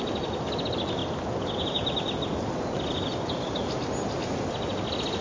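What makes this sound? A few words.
animal calls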